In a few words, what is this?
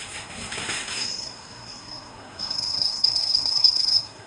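cricket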